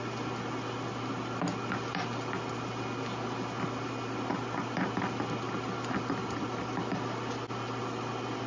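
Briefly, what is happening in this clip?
Stone pestle crushing roasted green chiles in a stone molcajete.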